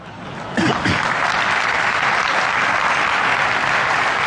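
Large audience applauding. The clapping builds faintly, then comes in fully about a second in and holds steady.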